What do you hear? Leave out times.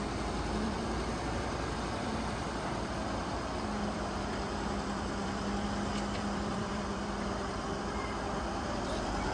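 Caterpillar 992G wheel loader's diesel engine running steadily under load with a low hum, as the loader raises its bucket and dumps it into a dump truck.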